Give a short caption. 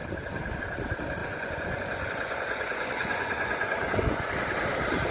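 Volvo heavy recovery truck's diesel engine and tyres on the road as it approaches and passes towing a single-decker bus.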